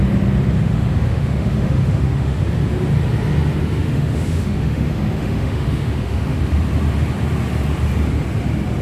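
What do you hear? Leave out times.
Steady low engine drone of motor-vehicle noise, with no revving.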